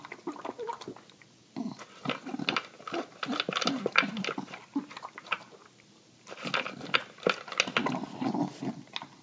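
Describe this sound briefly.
English bulldog crunching and chewing dry kibble from a plastic bowl. It goes in bouts of rapid crunches with short pauses between.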